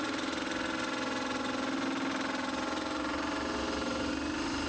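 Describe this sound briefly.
Small benchtop wood lathe spinning an acrylic resin duck-call blank while a hand-held turning chisel cuts a lanyard groove into it.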